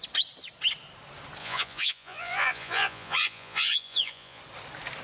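Infant macaque crying: a string of short, high-pitched squeaks and squeals, with a few longer wavering cries about halfway through, then tailing off.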